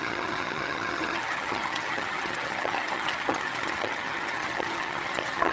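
Self-heating hot pot heating up: a steady bubbling hiss from the heating pack boiling under the food bowl, with scattered small pops and crackles that grow more frequent in the second half, one a little louder near the end.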